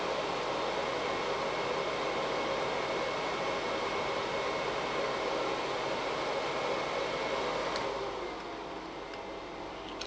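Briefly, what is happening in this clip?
Homemade 300-watt heat gun's fan blowing a steady stream of air with a faint high whine.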